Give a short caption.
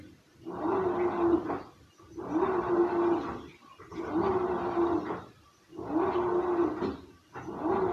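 Samsung washing machine running a wash.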